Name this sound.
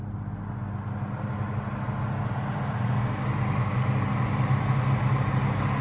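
oven fan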